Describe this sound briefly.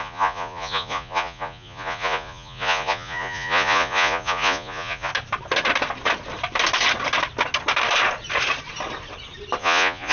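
Scissors cutting a rusty galvanized iron sheet: repeated sharp snips and clicks as the sheet is cut and shifted. Chickens cluck and a rooster crows in the background.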